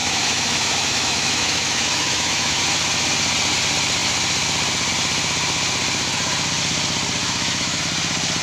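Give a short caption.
Corn cracking machine running, a loud steady mechanical rattle and drone as maize kernels are broken into grits.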